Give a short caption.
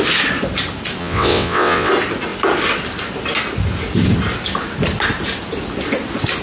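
Eating by hand from steel plates: irregular wet smacks and chewing.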